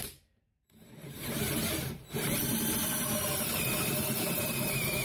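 A DeWalt 20V cordless drill turning a 21 mm tungsten carbide hole saw through stainless steel sheet under heavy pressure, a steady grinding cut. It stops for about half a second near the start, then runs again, dips briefly and carries on steadily.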